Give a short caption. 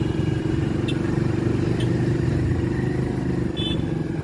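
Motorcycle engine running under way. It eases off briefly.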